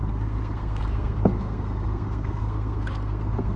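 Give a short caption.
Small boat engine running steadily with a low hum as the wooden boat moves across the water.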